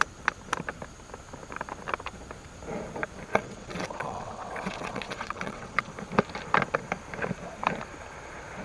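Hands handling plastic packaging and small plastic containers over a cooler box: scattered clicks, taps and rustling.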